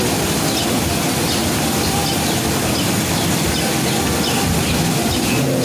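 Small birds chirping in short, scattered calls over a steady low background hum.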